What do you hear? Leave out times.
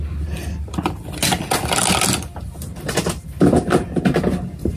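Makeup cases and brushes being handled and set down.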